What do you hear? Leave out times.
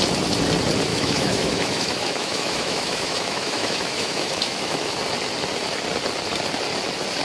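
Heavy rain falling steadily and hissing on wet ground and puddles.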